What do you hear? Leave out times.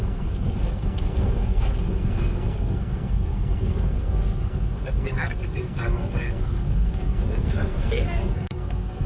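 Small car's engine and tyre noise heard from inside the cabin while driving on rural roads: a steady low rumble.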